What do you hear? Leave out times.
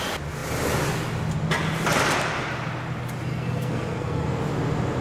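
A motor vehicle running: a steady low engine drone under road and traffic noise.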